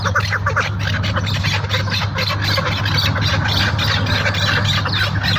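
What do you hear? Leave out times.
Caged chukar partridges calling.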